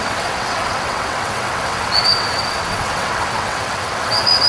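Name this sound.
dog whistle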